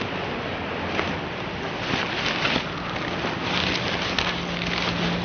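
Crackly rustling handling noise from something rubbing over the recording phone's microphone, over a steady low hum.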